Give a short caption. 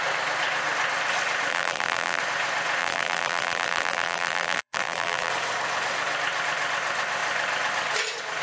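John Deere compact tractor's diesel engine running steadily while its front loader lifts and rolls a heavy hickory log.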